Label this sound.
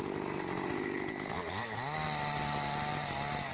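chainsaw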